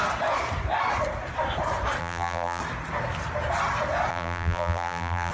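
Dogs barking, short calls coming in quick, irregular runs.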